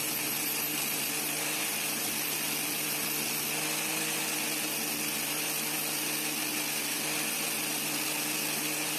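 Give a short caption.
A grinder spinning an old tile-cutting disc, running steadily at constant speed with a continuous grinding hiss over the motor hum as it sharpens the teeth of a bandsaw blade.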